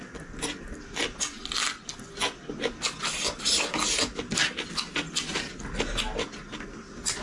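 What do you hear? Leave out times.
Close-miked eating sounds: chewing and wet lip smacks of a person eating chicken curry and rice by hand, with fingers scraping food across the tray. Many short, sharp clicks follow one another irregularly throughout.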